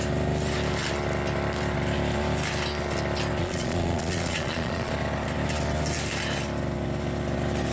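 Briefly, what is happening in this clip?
Firman backpack brush cutter's engine running steadily under load as its cutting head sweeps through grass and ferns, with frequent sharp clicks and ticks as it strikes stalks.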